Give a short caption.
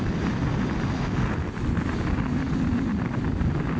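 Steady engine and road noise of a vehicle driving along a road.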